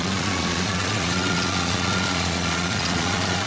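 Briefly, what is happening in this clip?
XCMG LW300KN wheel loader's diesel engine working.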